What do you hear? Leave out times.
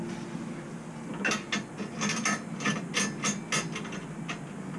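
Metal clanks and clicks of a galvanised steel tow-bar rack being fitted onto its clamshell and the clamp bolt tightened by hand.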